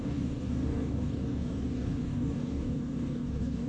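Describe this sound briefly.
Freshly built 410 cubic-inch stroker small-block Chevy V8 with Holley Sniper EFI running steadily, loud and even, during its first runs after the engine build.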